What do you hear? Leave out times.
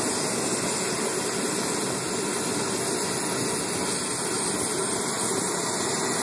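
Jet aircraft engines running on an airport ramp.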